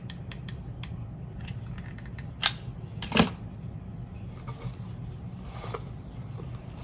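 Small clicks and handling noises from hands working a hot glue gun and pushing a decorative mushroom pick into a box arrangement, with two sharper knocks about two and a half and three and a half seconds in, over a low steady hum.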